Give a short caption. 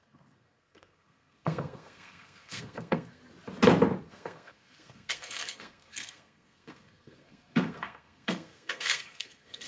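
Mucking out a horse's stable.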